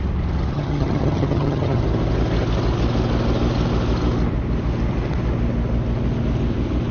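Small boat's outboard motor running steadily while the boat is under way, with water rushing past the hull and wind buffeting the microphone.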